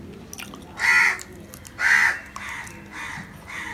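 Crow cawing: two loud caws about a second apart, followed by three fainter ones.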